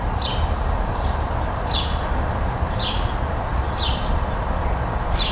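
A small bird chirping repeatedly outdoors, short downward-sweeping chirps about once or twice a second, over a steady low background rumble.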